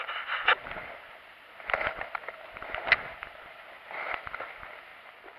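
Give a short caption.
Footsteps crunching and rustling through dry fallen leaves in uneven bursts, with a few sharp clicks and snaps.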